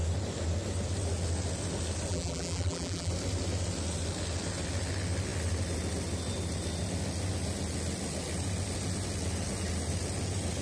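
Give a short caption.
Pouch folding machine running steadily: a constant low hum under an even mechanical noise that holds without a break.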